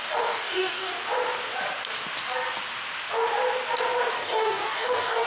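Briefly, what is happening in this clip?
A dog yipping: short, high barks over and over.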